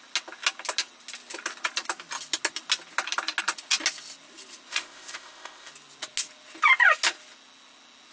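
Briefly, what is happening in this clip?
Kitchen handling sounds played fast: a wooden rolling pin knocking and rolling on a floured stone worktop while tortilla dough is rolled out, with a frying pan and spatula clattering, heard as quick scattered clicks and knocks.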